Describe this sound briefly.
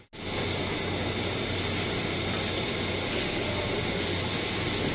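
Steady hum of a parked electric commuter train's onboard equipment, broken by two brief cuts.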